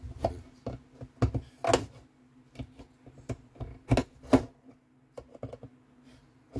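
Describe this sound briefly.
Small screwdriver prying at the plastic housing of a CAS3 key-control module: irregular sharp clicks and scrapes as the tip works along the seam and the case latches give, with a few louder snaps.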